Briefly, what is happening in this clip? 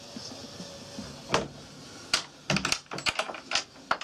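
A wooden cabin door's metal latch being worked and the door pulled open.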